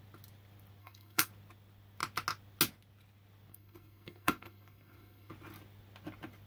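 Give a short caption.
Scattered sharp clicks and taps from handling an LED spotlight housing and its LED board.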